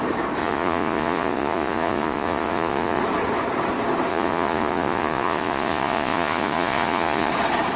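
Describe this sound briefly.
Electric grape destemmer running steadily as grape clusters are tipped into its hopper: a continuous mechanical rattle and churn with a faint steady motor tone.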